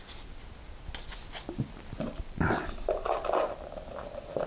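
Plastic tub of powdered joint filling compound being handled and tipped, the powder pouring into a plastic measuring cup, with a scattering of light knocks and rustles, the firmest about two and a half seconds in.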